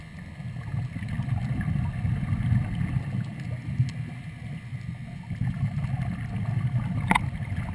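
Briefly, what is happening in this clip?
Underwater breathing through a third-lung hookah regulator.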